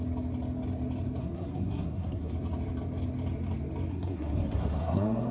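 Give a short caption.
A drag-racing car launching down the strip and accelerating hard, its engine pitch climbing, dropping at each gear shift and climbing again.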